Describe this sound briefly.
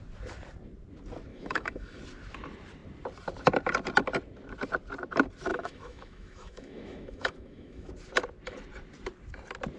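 Irregular clicks, knocks and short rattles of objects being handled.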